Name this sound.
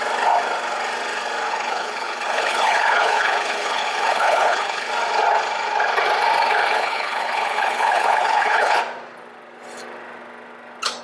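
scroll saw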